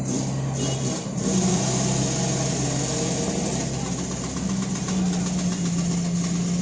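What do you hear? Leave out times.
Hino truck diesel engine running while its inline injection pump is being adjusted.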